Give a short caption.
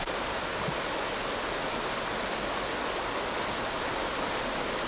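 Steady rushing of flowing water, like a stream.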